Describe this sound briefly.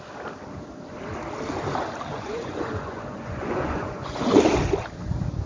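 Small waves washing on the shore, with wind buffeting the microphone.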